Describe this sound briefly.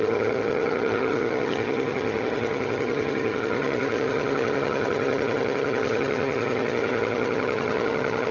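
Double-piston air compressor, belt-driven by a 3 HP single-phase Godrej electric motor, running steadily with a fast even pulsing and a steady hum.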